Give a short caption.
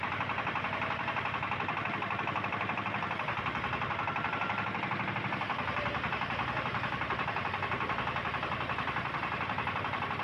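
Engine-driven circular sawmill running, its engine firing in a rapid, even beat that stays loud and steady throughout.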